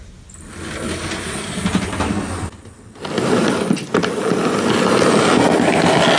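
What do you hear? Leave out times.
Model train running on layout track close to the microphone: a rolling rumble with a rapid patter of small wheel clicks over the rails.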